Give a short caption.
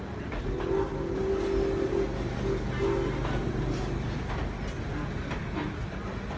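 Vintage riveted steel passenger coaches rolling slowly past close by, with a low rumble and scattered clicks from the wheels on the rails.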